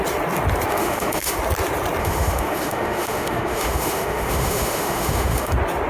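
Thin plastic poly bag rustling as hands open it, with a sharp click about a second in and a softer one just after.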